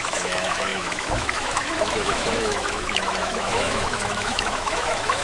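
Shallow creek water running and trickling steadily over and between rocks at a small rock dam.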